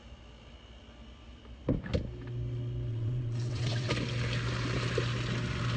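A single loud knock about one and a half seconds in, then, from about three and a half seconds in, a steady rushing of hot water poured from a pot into a sink: the grapes being drained after their second boil. A low steady hum runs underneath after the knock.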